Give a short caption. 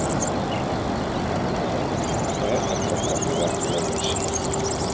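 Distant rumble of a Boeing 787-9 jet airliner rolling out on the runway just after touchdown, a steady noise with no distinct tone.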